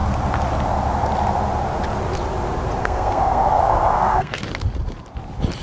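Pickup truck's engine idling steadily while backing a boat trailer down a ramp, with outdoor noise over it. The sound cuts off abruptly about four seconds in, leaving quiet with a few faint clicks.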